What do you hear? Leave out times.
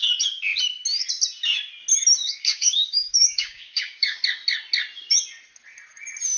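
Chestnut-capped thrush (anis kembang) singing loudly and without let-up: a continuous stream of rapid, varied whistled phrases and chirps, with hardly a pause.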